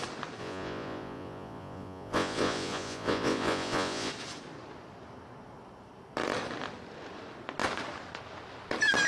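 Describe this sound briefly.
Super Good 60-shot consumer firework cake firing its shots: groups of sharp bangs and pops.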